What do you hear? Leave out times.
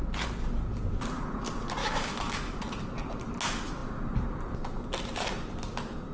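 Red cabbage leaves being pulled off the head with scattered crisp crackles.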